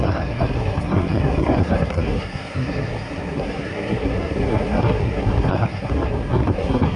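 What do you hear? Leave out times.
Strong wind buffeting the microphone: a loud, uneven low rumble that swells and drops in gusts.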